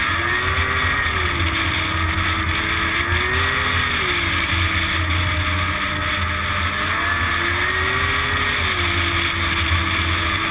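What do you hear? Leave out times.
Snowmobile engine running at speed along a trail, its pitch rising and falling several times as the throttle opens and eases, over a steady rushing noise.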